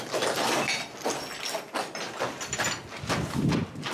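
Footsteps and scuffs over debris, with camera handling knocks, as someone walks through a derelict building carrying the camera. The knocks come irregularly, a few a second, with a heavier thud a little after three seconds in.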